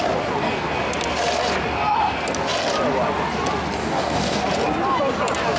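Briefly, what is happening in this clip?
Chainsaw chain being pulled along its bar by hand.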